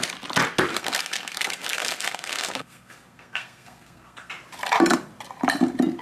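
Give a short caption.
Breaded chicken nuggets and tteokgalbi patties sizzling in shallow oil in a frying pan.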